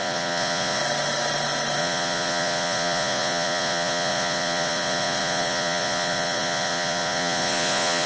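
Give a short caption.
Motor of a stainless-steel basket wine press running with a steady whine while it presses grapes.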